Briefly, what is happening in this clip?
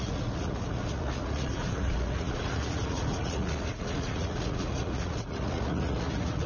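A wire balloon whisk stirring flour and a thick yeast starter in a glass mixing bowl: a steady scraping rustle with scattered clinks of the wires against the glass.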